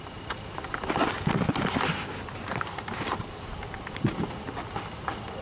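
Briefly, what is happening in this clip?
Dry grass rustling and brushing close to the microphone as the camera is swung about.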